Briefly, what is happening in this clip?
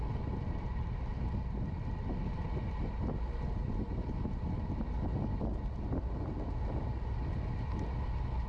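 Bicycle rolling along a paved path: a steady low rumble of tyres on asphalt and wind on the microphone, with a constant thin whine over it.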